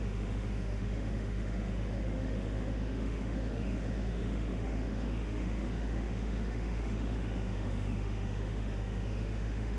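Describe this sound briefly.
New Holland mini excavator's diesel engine running steadily under load as its bucket tears into a beaver dam, with a few short knocks and scrapes of the bucket on mud and branches. Water rushes through the breach beneath the engine noise.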